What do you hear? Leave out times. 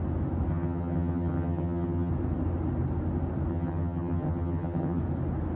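Steady cabin noise inside a Boeing 737-800: a continuous rush of air with a deep, unchanging drone from its CFM56 turbofan engines.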